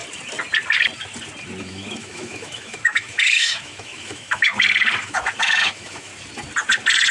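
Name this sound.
quail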